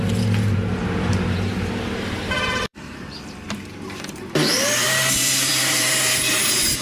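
A circular table saw switched on about four seconds in: its motor and blade spin up with a quickly rising whine that settles into a steady running pitch. Before that, a steady low hum.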